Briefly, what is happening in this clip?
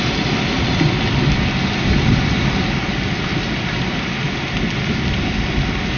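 Steady rain falling on a flooded street.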